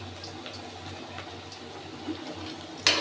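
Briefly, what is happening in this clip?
Chopped onions frying in oil in a kadai with a steady sizzle.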